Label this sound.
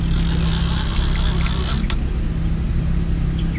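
reel drag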